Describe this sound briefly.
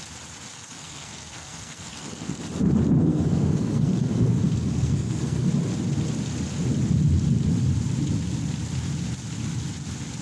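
Heavy rain falling steadily and splashing on a tiled roof terrace during a thunderstorm.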